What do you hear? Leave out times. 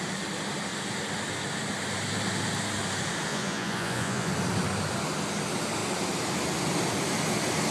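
Khlong Saen Saep canal express boat's diesel engine and bow wash growing steadily louder as the boat roars in close.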